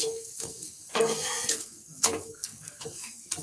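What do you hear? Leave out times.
A metal spatula scraping and tapping against an iron tawa as an aloo paratha frying in oil is lifted and flipped, with faint sizzling.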